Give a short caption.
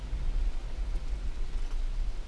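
Steady low rumble of a camper van's engine and tyres on a wet road, heard from inside the cabin while driving along.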